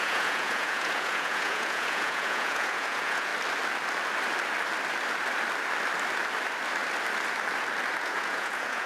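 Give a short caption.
Audience applauding: a long, steady round of clapping.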